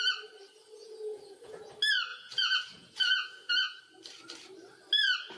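Yellow-throated (chestnut-mandibled) toucan calling: a series of short, loud yelping notes, some single and some in quick runs of two to four.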